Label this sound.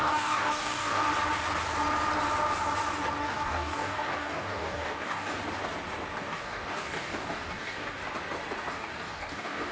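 freight train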